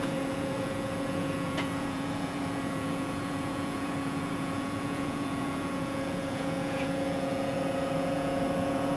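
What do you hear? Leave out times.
Makino a51nx horizontal machining center running: the spindle gives a steady hum and whine, made of two strong held tones with fainter higher ones, over an even rushing hiss of coolant spray in the enclosure.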